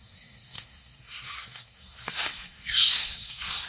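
Steady, high-pitched chorus of crickets chirping, with a soft rustle about three seconds in.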